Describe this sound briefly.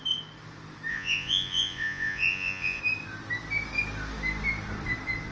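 Cockatiel courtship whistling: quick runs of short chirped and whistled notes as the male entices his mate into the nest box.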